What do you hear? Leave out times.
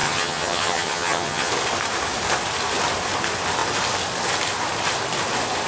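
Ornamental pond fountain: a vertical jet of water falling back onto the pond's surface, making a steady, even splashing.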